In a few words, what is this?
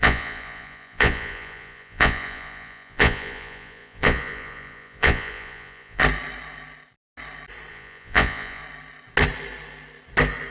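clock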